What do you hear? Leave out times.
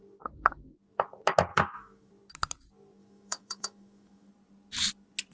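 Small electric grinder's motor running steadily as it grinds pink makeup powder in its glass jar.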